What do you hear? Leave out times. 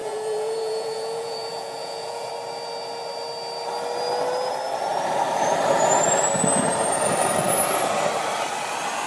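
Jetcat P20-SE model jet turbine starting up.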